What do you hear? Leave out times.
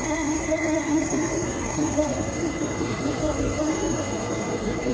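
Boeing 747 jet engines at taxi power, a steady whine with several held tones over a broad rush.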